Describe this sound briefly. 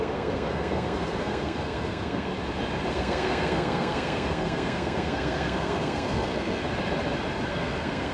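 Train running along the track at speed: a continuous, steady rolling noise with a faint steady whine.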